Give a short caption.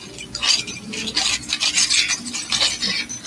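Earrings on cardboard display cards being sorted and picked up by hand: scattered rustling, scraping and light clicks.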